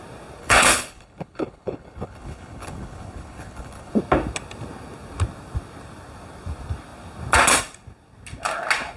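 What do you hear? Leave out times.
Pneumatic nail gun firing nails through a trim piece into a plywood shelf.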